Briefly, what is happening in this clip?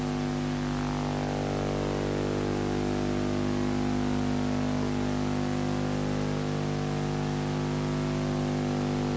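Steady hum of several held tones over a faint hiss, with no other events.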